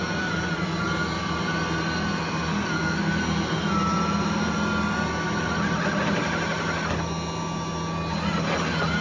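LG Hom-Bot Square robot vacuum running on carpet: a steady motor hum under a wavering high whine. The whine drops out for about a second near the end, then comes back.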